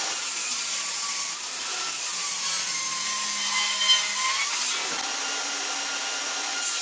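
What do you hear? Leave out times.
Homemade table saw's spinning blade ripping pine boards.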